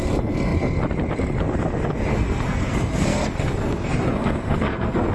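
A racing kart's engine passing close and pulling away, heard under wind buffeting the microphone.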